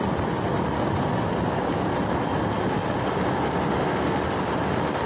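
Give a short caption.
Motorcycle riding at a steady cruise: the engine running under a constant rush of road and wind noise on the microphone.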